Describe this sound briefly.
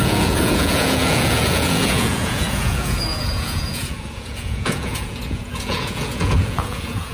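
Side-loader garbage truck running while its automated arm lifts a wheelie bin, tips it into the hopper and lowers it, the engine and hydraulics working throughout.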